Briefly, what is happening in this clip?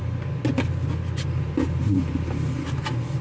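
Dishes being handled and set down: scattered knocks and clinks of china and glass.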